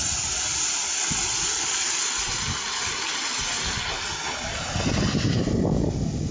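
TAI-YIH SUN paddle wheel aerator churning pond water: a steady hiss of splashing, foaming water that thins out about five and a half seconds in. Irregular low rumbling buffets come and go, loudest from about four and a half to six seconds in.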